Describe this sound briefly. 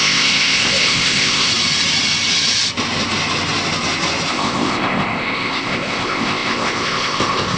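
Band saw cutting through a corrugated cellulose evaporative-cooler pad, a steady high hiss.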